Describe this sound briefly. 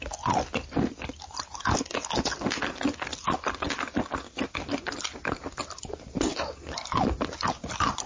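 Close-miked crunching and chewing of chalk and Uzbek blue clay: a dense run of crisp crunches as pieces are bitten and ground between the teeth, with a few brief lulls.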